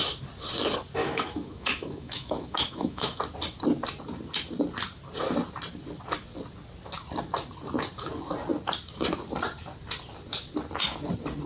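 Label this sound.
chewing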